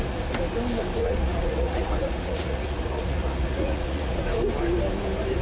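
Steady low rumble of a moving passenger train, heard from inside a sleeper compartment, with indistinct voices over it and a few light clicks.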